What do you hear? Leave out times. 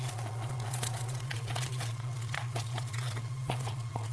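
Plastic wrapping on a DVD case crinkling and tearing as it is pulled off, with scattered clicks and taps from handling the case. A steady low hum runs underneath.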